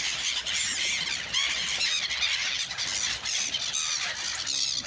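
A large flock of gulls calling over one another in a constant screeching clamour, many short high calls overlapping. The birds are mobbing people who are throwing them bread.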